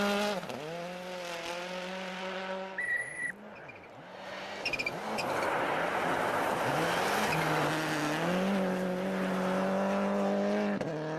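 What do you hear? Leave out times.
Rally cars at full throttle on a snow stage, several passing one after another: engines revving high and dropping back again and again through gear changes.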